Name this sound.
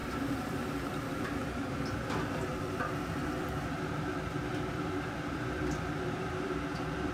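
frying oil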